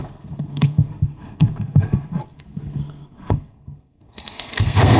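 Small packaged craft items (fabric bundles, ribbon and notions) being handled on a table: scattered light clicks and taps, with a louder rustle near the end.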